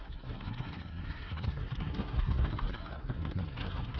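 Mountain bike descending fast over loose shale and rock: tyres crunching and stones clattering, many irregular knocks and rattles from the bike taking the hits, over a steady rumble of wind buffeting the microphone.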